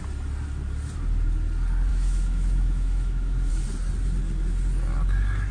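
UAZ Patriot's ZMZ Pro petrol engine running under load as the SUV crawls along a rough forest track in low-range four-wheel drive, heard from inside the cabin. It is a low, steady rumble that gets louder about a second in.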